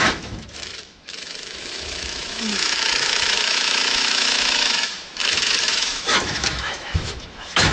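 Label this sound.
impact wrench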